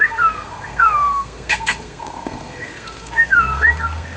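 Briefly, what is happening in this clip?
Short whistled notes, each sliding down in pitch, in several runs.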